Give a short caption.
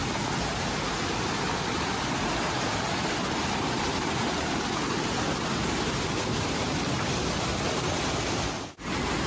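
Steady rush of water from a rocky forest stream and waterfall cascades.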